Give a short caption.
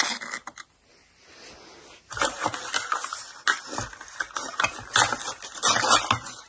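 Hands handling a Zuru 5 Surprise Mini Brands capsule: plastic wrapping tearing and crinkling and the hard plastic capsule halves clicking and knocking, in irregular bursts.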